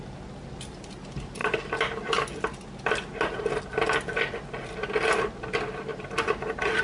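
Grey LEGO Technic plastic pieces clicking and knocking together as a chain of connectors is handled and pieces are pushed into place. Irregular sharp clicks start about a second in.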